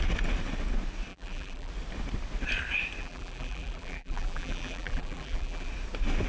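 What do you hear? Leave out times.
Low rumble of wind and handling noise on a body-worn camera's microphone, with scuffs of a hiker scrambling up bare granite.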